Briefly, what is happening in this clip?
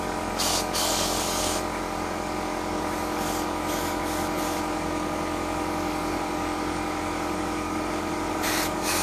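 Compressed-air blow gun giving several short hissing blasts, blowing dust out of holes drilled in a concrete foundation to clean them for epoxied rebar. Under it a pancake air compressor runs with a steady drone.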